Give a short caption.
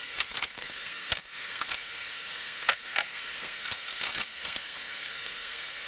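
Scattered clicks and knocks of hands handling tools, wires and plastic parts in an open washing-machine control panel, in two bunches, over a steady hiss with a faint hum.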